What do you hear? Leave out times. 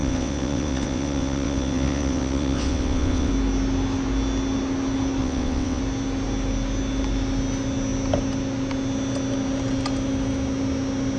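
A steady electrical hum with a faint hiss underneath, broken by a few light clicks.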